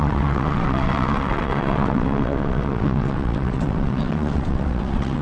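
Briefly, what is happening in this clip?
A TTC streetcar running along its track.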